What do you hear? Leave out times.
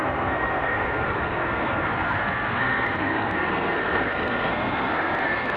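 Air Canada Rouge Airbus A319 on final approach with gear down: a steady jet engine rumble with a whine that slowly falls in pitch as the airliner passes close by. In the later part the sound turns into a lower, uneven rumble as the jet is on the runway after landing.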